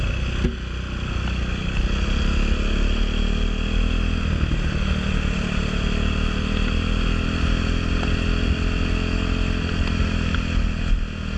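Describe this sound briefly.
Enduro motorcycle engine running under way, its pitch rising and falling repeatedly as the throttle is opened and closed through the gears.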